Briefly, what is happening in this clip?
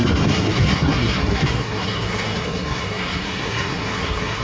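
Loaded Drax biomass hopper wagons rolling slowly past, their wheels rumbling and clattering on the rails.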